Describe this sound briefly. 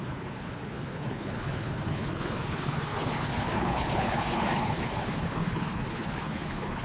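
Road traffic.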